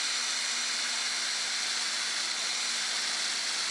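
Power drill running steadily at speed, a 4 mm metal drill bit boring a hole through the end of a metal curtain rail. The motor holds one even pitch throughout.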